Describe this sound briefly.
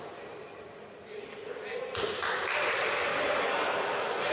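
Indistinct voices of players and spectators echoing in a large sports hall, with a few sharp knocks.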